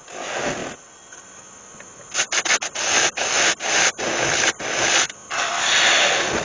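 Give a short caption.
Gouge cutting into the inside of a spinning ash bowl on a wood lathe, hollowing it down toward the wall thickness.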